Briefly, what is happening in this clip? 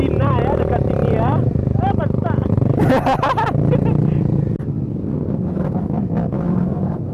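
Motorcycle engines running at low speed as a group rides over a rough, rocky dirt track.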